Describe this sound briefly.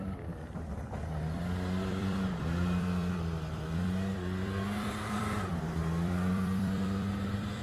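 ATV and small youth dirt bike engines revving.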